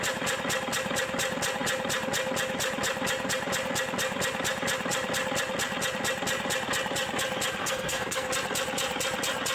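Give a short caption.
A 1920s Crossley 1030 3 HP single-cylinder horizontal stationary engine running at a steady speed, a fast, even beat of firing strokes.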